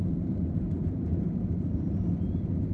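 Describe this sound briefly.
Cabin noise of an Airbus A320-family airliner climbing just after takeoff: the jet engines and rushing air make a steady, loud low rumble.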